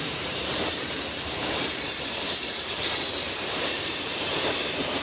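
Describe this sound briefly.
Norfolk Southern mixed freight train rolling past at close range: a steady rumble of wheels on rail, with thin high wheel squeals and clacking over rail joints.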